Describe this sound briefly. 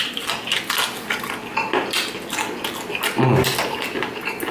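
Close-up eating sounds: fried chicken pulled apart and chewed, with irregular sharp clicks and clinks of a fork against a plate.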